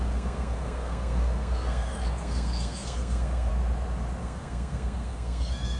Early Morning at a downtown neighborhood Was a work day.